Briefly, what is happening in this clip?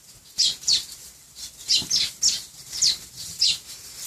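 Small birds chirping over and over, a steady scatter of short, high-pitched calls.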